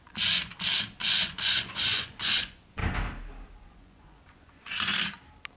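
Dickie Toys wired remote-control convertible toy car working its retractable roof: six short, evenly spaced bursts of noise, about two a second, then a low thump and one more short burst near the end as the hardtop folds away.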